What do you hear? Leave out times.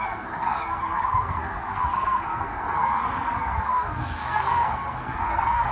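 A large flock of common cranes calling in flight overhead: a dense, continuous chorus of many overlapping calls.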